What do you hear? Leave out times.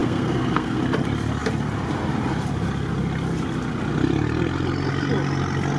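Off-road 4x4's engine running as it drives slowly through mud, heard from inside the cab.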